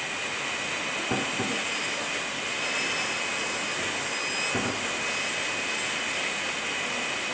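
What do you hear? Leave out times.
High-speed air-turbine dental handpiece running steadily as its bur cuts a typodont tooth for a bridge abutment preparation: a constant rush of air with a thin high whine.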